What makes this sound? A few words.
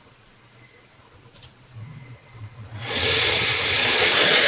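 breath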